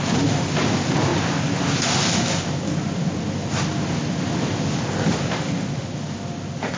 Bunyi no.12 orang buka pintu ver2
Somebody open door
door, open, opening, doors